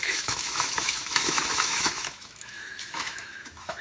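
Packaging crinkling and rustling, with many small clicks, as a Blu-ray steelbook is unpacked from its shipping box; the handling dies down about two seconds in.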